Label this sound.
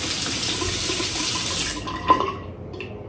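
water tap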